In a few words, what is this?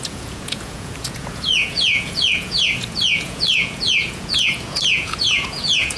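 chicken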